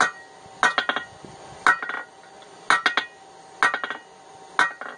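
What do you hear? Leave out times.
Hand hammer striking a hot steel hammer head on an anvil, each blow ringing.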